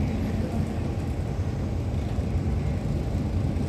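Steady low rumble of a standing train's diesel engine idling, with a faint click right at the start and another about three and a half seconds in.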